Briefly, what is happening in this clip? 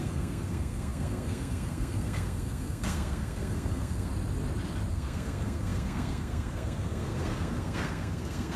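Double-stack intermodal freight train's well cars rolling past close by: a steady low rumble of steel wheels on rail.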